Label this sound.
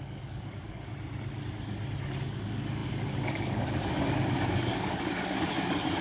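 train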